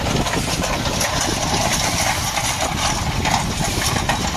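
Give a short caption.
John Deere 6155R tractor's six-cylinder diesel running steadily while it pulls a drag-hose slurry injector across grassland.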